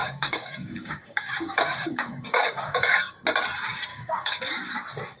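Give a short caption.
A white bowl knocking and scraping against the rim of a stainless steel mixing bowl as chopped onion is tipped in: a string of irregular sharp clinks and knocks.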